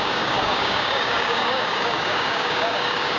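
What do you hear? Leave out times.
Fire apparatus engines and pumps running steadily under the rush of hose streams, with indistinct voices mixed in.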